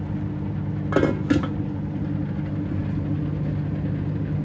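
A steady low machine hum, like a small motor or fan running, with two short louder sounds about a second in.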